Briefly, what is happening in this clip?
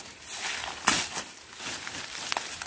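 Long-handled sickle, a billhook blade on a pipe handle, swung through weeds and brush.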